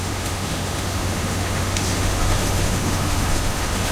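Steady low hum under a constant outdoor background noise, with no distinct events.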